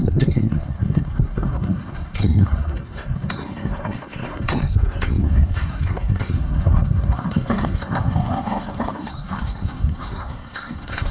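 A pair of buckskin miniature ponies pulling a cart across grass: irregular hoofbeats with rattling and jingling from the harness and trace chains, over a steady low rumble.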